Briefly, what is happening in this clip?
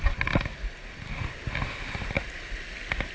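Shallow stream water rushing and gurgling, with splashing and sloshing as a dip net is swept through it and lifted out. A few sharp knocks stand out.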